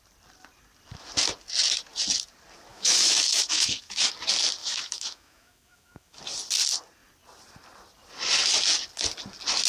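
Fresh granular cat litter rustling and crunching in a plastic litter box as a cat rolls and rubs about in it. It comes in about four bursts with short pauses between.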